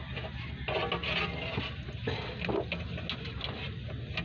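Scattered metal clicks and knocks, the loudest a little past the middle, as a tool works at the Hyundai Starex automatic transmission oil pan to break it free of its sealant, over a patter of dripping transmission fluid.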